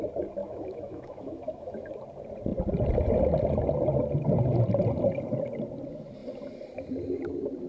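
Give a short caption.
Scuba diver breathing through a regulator underwater.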